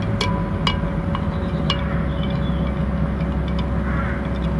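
Glass stirring rod clinking against the side of a glass beaker: four sharp clinks, some with a short ring, in the first two seconds, then a few faint ticks. The rod is stirring freshly added sodium metabisulfite into the gold solution to drop the gold.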